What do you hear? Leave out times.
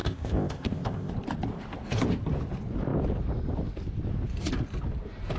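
Strong wind buffeting the microphone in a continuous low rumble, with frequent short sharp clicks and knocks over it.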